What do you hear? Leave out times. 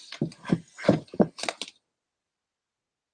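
Books being moved on a shelf: a string of knocks and thuds as they are set down and pushed into place.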